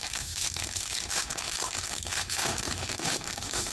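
Trading-card pack wrapper being torn open and crinkled by hand: a dense, continuous crackle of many small clicks.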